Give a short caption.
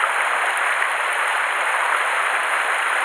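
Shallow mountain stream rushing over rocks and small riffles: a loud, steady rush of water close by.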